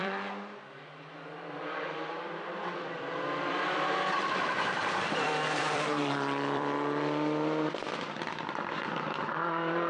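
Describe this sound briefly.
Mitsubishi Lancer Evolution VIII's turbocharged four-cylinder rally engine run hard up a hillclimb: revs climb and drop through repeated gear changes, with several sharp pops from the exhaust.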